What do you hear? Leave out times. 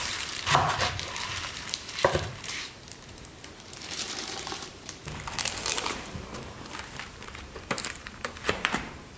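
Plastic cling film crinkling and tearing in irregular bursts as it is cut with scissors and pulled off takeout food bowls.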